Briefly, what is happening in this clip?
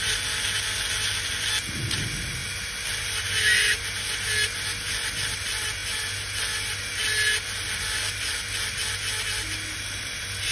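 High-speed dental handpiece spinning a long thin fissure bur as it cuts through the contact and remaining enamel of a plastic typodont incisor. It is a steady hiss, now and then briefly louder as the bur bites.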